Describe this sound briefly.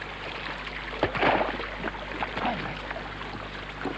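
Water sloshing and splashing in a shallow rock pool as dogs paddle and root about.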